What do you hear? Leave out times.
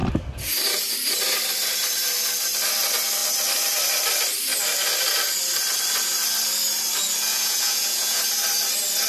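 Handheld power saw cutting through wood, its motor running steadily under load.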